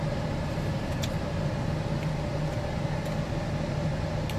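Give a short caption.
Steady hum of an idling car heard from inside the cabin, with a few faint clicks and taps scattered through it.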